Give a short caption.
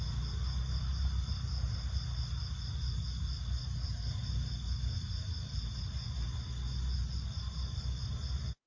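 Night insects calling in a dense chorus: a steady high-pitched trilling with a fast, even pulse, over a low rumble.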